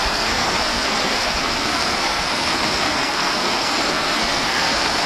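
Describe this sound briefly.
Steady rushing of flowing river water.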